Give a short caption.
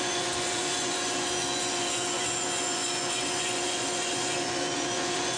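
Foredom flex-shaft rotary tool running steadily with a steady hum while its carbide-tooth burr grinds away white cedar on a decoy head.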